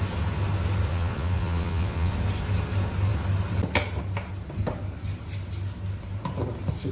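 Kitchen background: a steady low electrical hum under a soft hiss, with a sharp click about four seconds in and a few lighter knocks after it.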